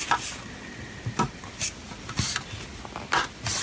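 Plastic Lego pieces clicking and knocking together as a ramp section is pressed onto the back of the ferry: a few scattered clicks, the loudest about three seconds in, with brief soft rubbing between them.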